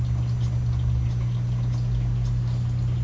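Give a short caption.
A steady low hum under faint scratching of an alcohol marker on paper.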